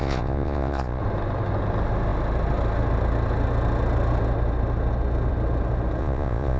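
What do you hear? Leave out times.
Comco Ikarus C42C microlight's engine and propeller running steadily at low taxi power.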